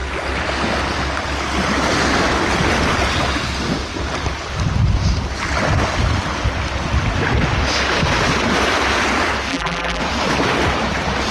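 Small sea waves washing up onto a shell-grit beach, the hiss of the surf swelling and fading every few seconds. Low wind buffets on the microphone now and then.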